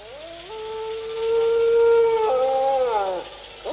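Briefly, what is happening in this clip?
A cat yowling at night: two long drawn-out cries.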